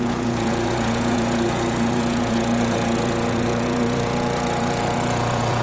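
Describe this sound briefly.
Briggs & Stratton 550e single-cylinder engine on a walk-behind rotary lawn mower, running at a steady speed with the blade spinning.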